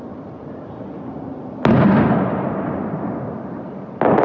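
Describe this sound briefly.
Aerial firework shells bursting.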